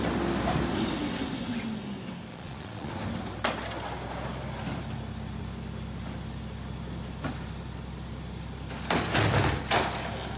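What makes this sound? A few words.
garbage truck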